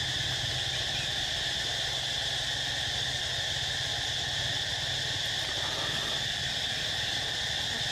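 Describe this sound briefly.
Steady chorus of insects, an unbroken high-pitched buzz that holds at the same level throughout, with a low steady hum underneath.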